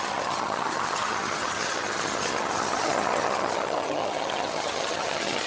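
Freight train of tank cars and covered hoppers rolling past close by: a steady, loud rumble of steel wheels on rail with a running clatter of wheel clicks.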